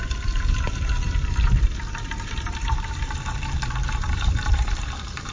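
Hot coffee poured in a thin, steady stream from a stainless steel French press into a metal bowl, with a faint tone that slowly falls as it runs. A brief thump about one and a half seconds in.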